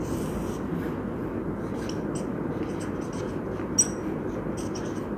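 Marker pen stroking on a whiteboard, drawing a line and writing letters in short, scratchy strokes over a steady low room hum, with a brief click about four seconds in.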